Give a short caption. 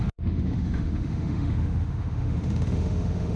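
A vehicle engine running with a steady low drone while driving slowly.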